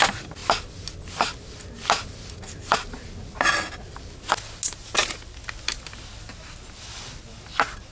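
Kitchen knife cutting eggplant slices on a cutting board: sharp chops about one every two-thirds of a second at first, then fewer and further apart, with a short scraping sound about four seconds in.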